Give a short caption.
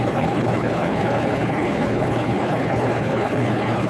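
Steady, loud drone of running ventilation machinery, with a constant low hum and a thin steady whine over it.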